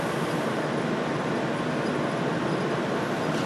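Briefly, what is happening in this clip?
A steady, even background noise.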